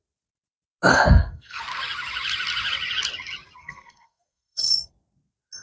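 Broken-up audio from a faulty microphone: sound cuts out to dead silence between short bursts, first a loud thump and a couple of seconds of hissing noise, then two brief blips with a high ringing tone near the end.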